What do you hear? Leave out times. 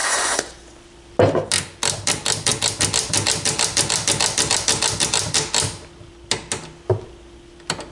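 Short hisses of contact cleaner sprayed through an extension straw into the receiver's controls.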